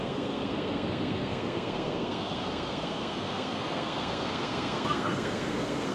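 Sea surf breaking and washing up on a sandy beach: a steady rush of waves, with a faint wavering high-pitched call near the end.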